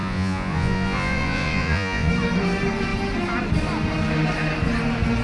Heping Park, Shanghai - Saxophone performances
Saxophone performances, community groups, Binaural recording, Zoom H6+ Soundman OKM II